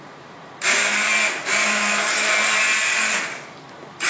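Electric immersion (stick) blender running in a pot of soup, puréeing boiled broccoli. It switches on about a second in, breaks off for a moment, runs about two more seconds and stops, then starts again near the end.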